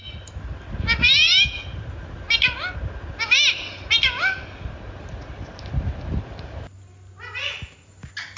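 Rose-ringed (Indian ringneck) parakeet calling: a run of short squawks about a second apart, each dipping and rising in pitch, then a quicker cluster of chattering calls in the last two seconds.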